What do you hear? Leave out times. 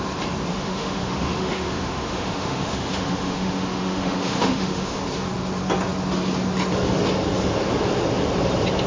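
Steady mechanical hum of a commercial kitchen, with a held low drone and now and then a sharp metal clink from pots and ladles.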